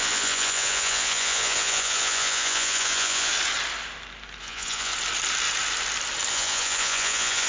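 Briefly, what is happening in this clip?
Sea waves washing on a shore.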